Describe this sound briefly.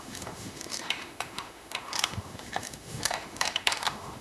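Ratchet wrench clicking in short irregular runs as spark plugs are loosened and backed out of an outboard engine's cylinder heads.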